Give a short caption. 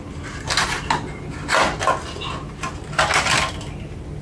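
Thin aluminium foil tray being bent and folded by hand, giving a string of short crinkles and crackles with quiet gaps between them.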